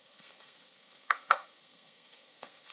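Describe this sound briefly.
Toy poodle puppy chewing and batting an empty cardboard toilet roll tube: faint scattered crinkles and scratches.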